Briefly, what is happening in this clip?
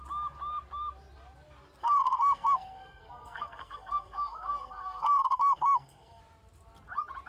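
Local Indonesian zebra dove (perkutut) cooing loudly.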